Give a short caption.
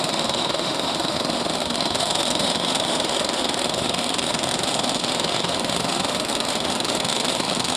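Engine of a wooden fishing boat running steadily, under a steady hiss.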